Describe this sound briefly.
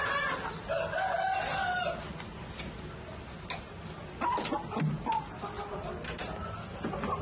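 Roosters clucking and calling.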